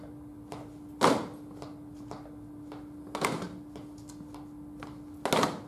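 A group of people tapping a rhythm together on handheld percussion: a loud ensemble strike about every two seconds, with lighter scattered taps in between. A steady low hum runs underneath.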